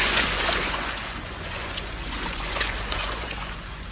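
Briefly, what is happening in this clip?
Steady rushing noise of wind buffeting the microphone together with the sea, with a constant low rumble.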